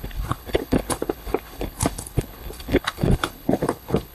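Scattered light clicks and taps of hard plastic as a cabin filter is seated in its plastic housing and the housing cover is fitted.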